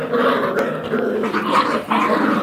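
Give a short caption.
Fox terrier puppies growling in play as they tug at a rag between their teeth: a string of growls broken by brief pauses.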